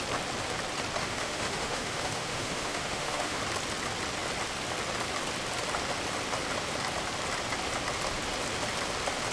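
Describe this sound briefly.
Steady rain falling, an even hiss of rain on a surface.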